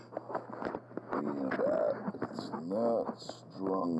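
A man's voice, mostly indistinct speech, with a few light handling clicks.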